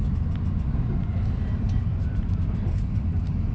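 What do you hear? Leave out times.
Steady low rumble inside the cabin of a JR East double-decker Green Car train carriage, with a few faint clicks.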